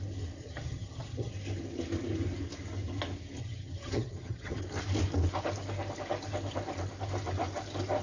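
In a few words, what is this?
water pouring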